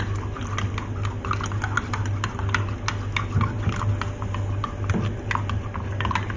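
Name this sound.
spoon stirring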